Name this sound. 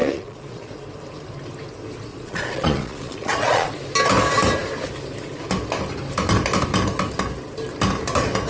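stirring spoon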